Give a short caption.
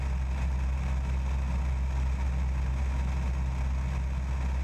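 Light aircraft in level flight: a steady, loud drone of its engine and propeller, with wind rushing over a camera mounted outside under the fuselage.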